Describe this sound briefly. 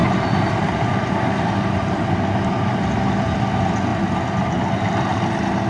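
Diesel engine of heavy earthmoving machinery running steadily at work.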